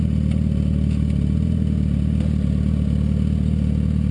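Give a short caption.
Sport motorcycle engine heard from on board, its pitch falling steadily as the bike slows.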